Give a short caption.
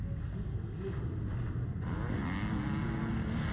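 Motocross dirt bike engines running and revving, their pitch rising and falling.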